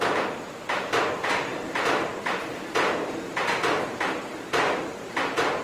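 Hand-cranked drill boring into a stag antler handle, the bit grinding through the antler in a regular beat of about two strokes a second. A bigger bit is opening out the pilot hole for the knife tang.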